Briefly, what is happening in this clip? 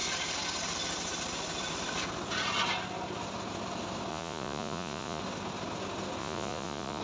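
Homemade engine-driven circular sawmill ripping a mahogany log, the blade cutting through the wood over the steady running of its engine.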